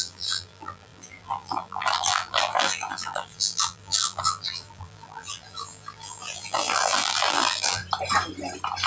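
Close-up eating sounds: chewing and biting with scattered small crackles and clicks, and a longer noisy stretch about seven seconds in.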